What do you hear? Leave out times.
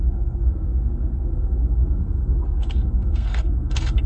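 Steady low rumble of an idling engine heard inside a truck's cabin.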